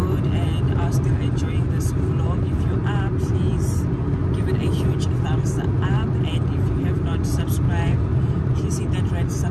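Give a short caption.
Steady low road and engine rumble of a moving car, heard from inside the cabin, with a voice faintly over it.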